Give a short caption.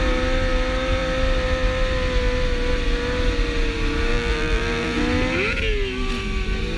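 Sport motorcycle engine running at steady high revs with wind rushing past.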